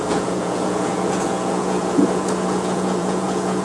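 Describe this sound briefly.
Front-loading washing machine running with a steady motor hum, with a few sharp clicks.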